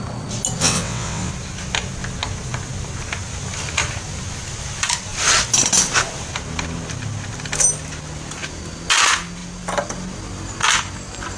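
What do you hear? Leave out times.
Metal tools and engine parts clinking and knocking in short separate bursts during hand work on the cam chain and sprockets of a Honda Grand/Supra motorcycle engine.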